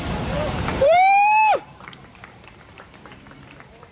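Spectators cheering as the dancers bow. About a second in, one voice gives a single loud, high-pitched whoop that rises slightly and lasts under a second. Sparse clapping follows.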